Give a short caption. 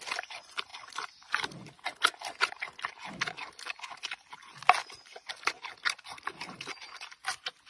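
Giant panda chewing on a bamboo stalk: a quick, irregular run of sharp cracks and crunches with duller munching between them.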